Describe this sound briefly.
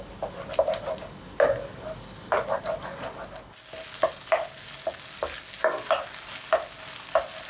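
Wooden spatula stirring and pressing churro dough in a pan on the stove, with repeated sharp taps and scrapes of the spatula against the pan.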